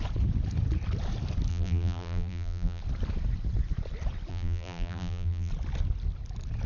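Wind buffeting the microphone in a steady, loud rumble. A few faint clicks near the end come from hands working a spinning reel.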